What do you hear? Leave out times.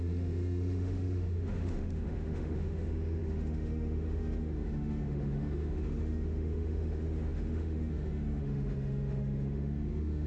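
Polaris RZR XP 1000 side-by-side's twin-cylinder engine running under way, its revs rising and falling with the throttle several times.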